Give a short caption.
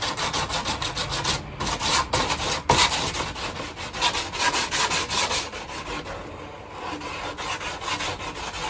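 Sandpaper rubbed back and forth by hand over the corner of a wooden worktop in fast, steady strokes, rounding it into a curved edge.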